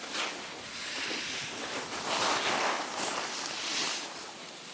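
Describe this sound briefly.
Wind rushing over a moving microphone together with the hiss and scrape of a snowboard sliding and carving over packed snow.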